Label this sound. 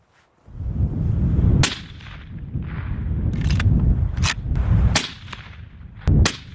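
rifle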